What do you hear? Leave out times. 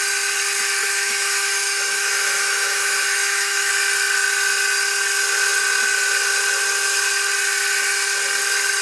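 Mini mill's spindle motor running with a steady whine while a small drill is fed into a cast iron cylinder.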